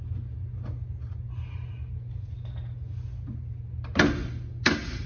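Three sharp mallet blows on metal at a car's wheel hub, about two-thirds of a second apart, each with a short ringing tail. A steady low hum runs underneath.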